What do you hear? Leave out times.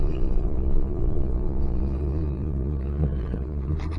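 Diesel car's engine and road rumble heard from inside the cabin while driving, a steady low hum.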